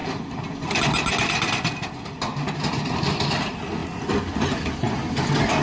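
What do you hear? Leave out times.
Hydraulic rock breaker on a JCB excavator hammering stone in rapid strokes.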